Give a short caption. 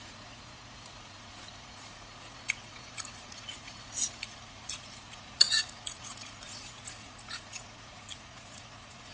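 A metal spoon clinking and scraping on a ceramic plate in scattered sharp clicks, with chewing between them, over a low steady hum.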